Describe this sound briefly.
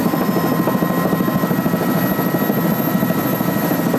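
Helicopter's turbine engine and rotor running steadily and loudly, heard from inside the cabin, with a faint high whine over the noise, as it comes in to a helipad.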